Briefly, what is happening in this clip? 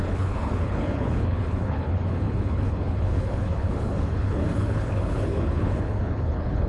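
Freight train cars (autoracks and boxcars) rolling past: a steady rumble of steel wheels on the rails.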